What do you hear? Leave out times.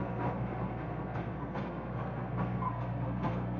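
Tractor engine running steadily under load while its rear rotary tiller churns old rice-husk litter, breaking up the clumps.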